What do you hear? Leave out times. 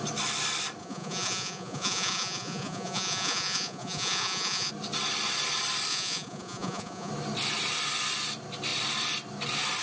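Wood lathe running with a steady motor hum while a hand-held turning tool cuts the spinning wooden blank, a rough scraping hiss.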